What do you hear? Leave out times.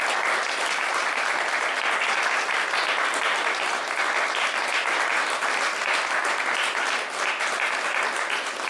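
Audience applause.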